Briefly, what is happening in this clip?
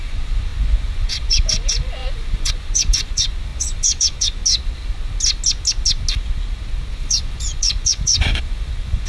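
A bird chirping.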